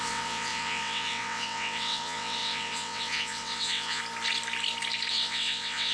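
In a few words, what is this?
air compressor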